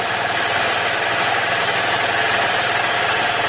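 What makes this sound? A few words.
engine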